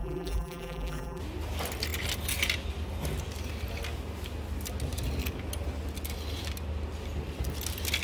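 Plastic clothes hangers clicking and clattering against one another as they are pushed along a clothing rack, tank tops flipped through one by one. The clicks come irregularly, several a second, over a low steady hum.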